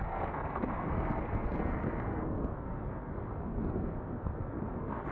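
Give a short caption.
Heavy wind buffeting on a GoPro's microphone as a BMX bike runs fast downhill on asphalt: a loud, continuous rumbling rush with a few sharp clicks.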